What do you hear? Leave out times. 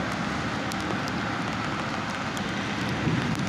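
Diesel switcher locomotive approaching slowly, its engine running low under a steady hiss, with a few sharp clicks.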